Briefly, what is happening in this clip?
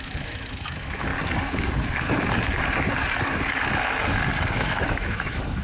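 Ride noise from a Trek Procaliber 9.6 mountain bike on a dirt trail: wind rumbling on the action camera's microphone, the tyres rolling over the dirt, and scattered small clicks and rattles from the bike.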